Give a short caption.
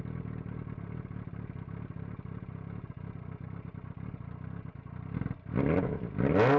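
Suzuki Bandit 600 inline-four engine running at idle through a Danmoto XG-1 aftermarket exhaust, loud, with about ten sharp throttle blips, several in quick pairs, each rev climbing and dropping straight back to idle.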